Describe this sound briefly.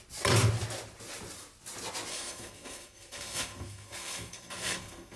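Handling noise from a water pump being turned over and set down on a table.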